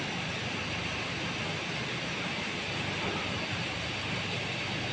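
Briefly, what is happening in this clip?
Steady din of a crowded broiler house: thousands of broiler chickens chirping and clucking together, with ventilation fans running underneath.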